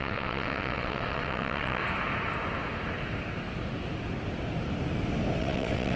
Sound effects > Vehicles
Cars drive past on a road.